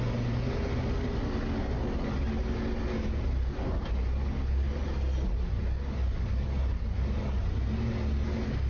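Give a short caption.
All-terrain vehicle's engine running steadily under load while driving, a loud, constant drone.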